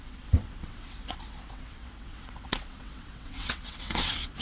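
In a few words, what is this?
book page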